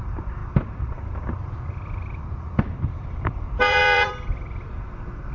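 Distant fireworks bursts going off as several sharp bangs over a steady low rumble, with a single car-horn honk of about half a second, the loudest sound, about three and a half seconds in.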